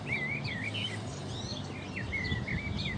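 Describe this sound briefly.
A songbird singing two phrases of quick, wavering notes with a short break between them, over a faint steady low hum.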